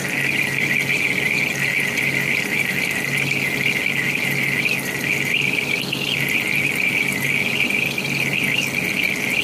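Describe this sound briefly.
Water trickling in a thin, steady stream from the open stopcock of a draining glass burette.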